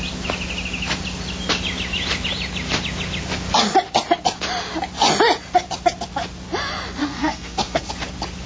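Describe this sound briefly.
Forest ambience of birds chirping in short, fast trills over a steady low hum, with scattered sharp clicks.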